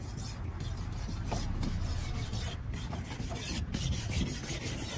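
A blade scraping over a fish in repeated rasping strokes, with brief breaks about once a second.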